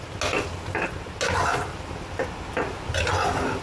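Metal spoon stirring chunks of apple through thick, cornstarch-thickened syrup, scraping against the bottom and sides of a coated saucepan in about six short, irregular strokes.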